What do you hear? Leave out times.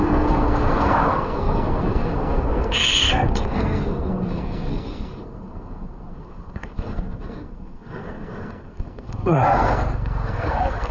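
Honda Monkey 125's small single-cylinder engine running at road speed with wind on the microphone, faltering with several brief dropouts.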